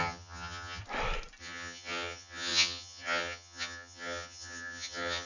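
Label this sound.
breathing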